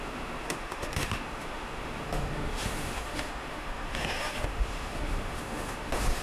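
A craft knife slitting packing tape along the seam of a large cardboard box lid: a series of short scrapes and clicks of the blade dragging through tape and over cardboard.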